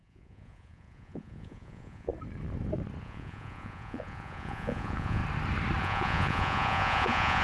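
Wind and road rumble on a camera moving along a road with a touring trike, fading in from silence, with a few light ticks. A car approaching in the oncoming lane gets steadily louder toward the end.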